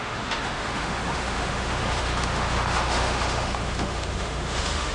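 Škoda Octavia estate driving slowly over a snowy, muddy dirt track: engine rumble and tyre noise growing louder as it approaches, loudest about two to three seconds in, then easing off as it pulls up and stops.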